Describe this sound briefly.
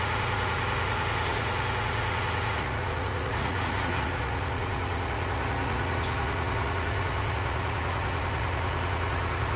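Diesel fuel injection pump test bench running steadily: the bench's drive motor hums and the injection pump turns under it while the pump is being set.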